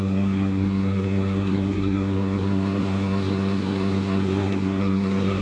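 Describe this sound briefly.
Propeller jump plane's engine running steadily inside the cabin, a low hum of a few even tones.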